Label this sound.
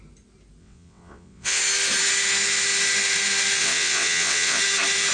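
rotary tool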